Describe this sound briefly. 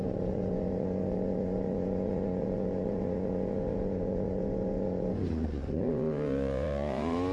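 Motorcycle engine at high, steady revs.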